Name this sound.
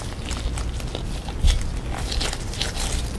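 gloved hands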